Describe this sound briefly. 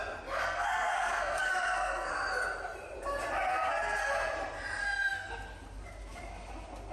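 Birds calling over and over, like domestic fowl crowing and clucking.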